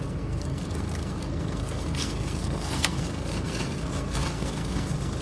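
Steady low hum and rumble inside a car's cabin, with a few faint clicks and crinkles of a sandwich's plastic wrap and chewing.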